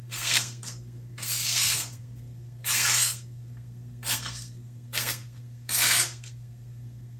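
Spyderco Shaman folding knife with a Z-Wear steel blade slicing through a sheet of paper, about eight separate cuts, each a short hiss. The edge, last sharpened over a year ago, still cuts the paper cleanly.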